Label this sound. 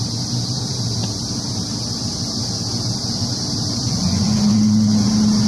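insects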